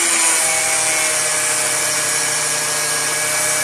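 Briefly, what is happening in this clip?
Handheld electric angle grinder running continuously while cutting metal at a box truck's door lock.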